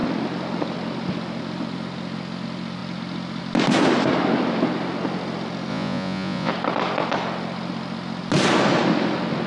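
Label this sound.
fireworks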